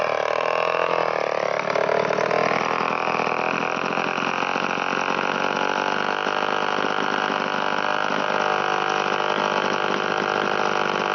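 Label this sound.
chainsaw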